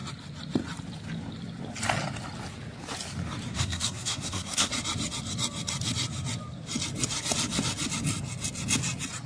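Hand pruning saw cutting through the stem of a young durian tree's water sprout near the base, in quick back-and-forth strokes. The sawing starts about three seconds in, pauses briefly near the middle, and goes on almost to the end.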